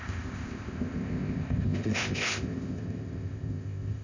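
A motor vehicle's engine running nearby, a steady low hum that swells and fades, loudest about two seconds in. Two quick scratchy rustles come near the middle, from the taped paper wrapping being handled.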